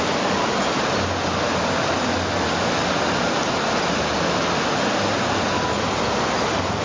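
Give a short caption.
A row of ornamental fountain jets spouting and splashing down into river water: a steady, even rushing noise.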